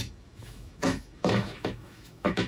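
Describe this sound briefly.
Hands handling a crocheted yarn cape and its ties: irregular soft rustles and light taps.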